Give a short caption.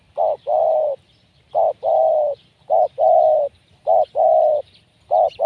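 Spotted dove (tekukur) cooing over and over in quick runs of two to four coos with short breaks. It is the decoy bird calling from the ground to lure wild doves down.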